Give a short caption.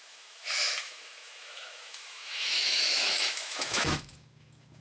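Belt lashes.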